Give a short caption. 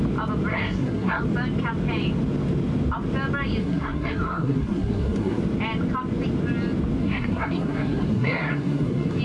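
Steady low cabin drone of a Boeing 737-800 taxiing, its CFM56 engines running, heard from inside the cabin. A voice keeps talking over it throughout.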